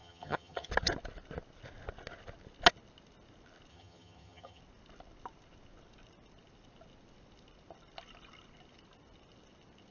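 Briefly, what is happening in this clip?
Underwater sound picked up by a camera in its housing during a freedive.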